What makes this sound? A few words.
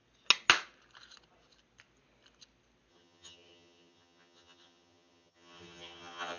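toy pocket watch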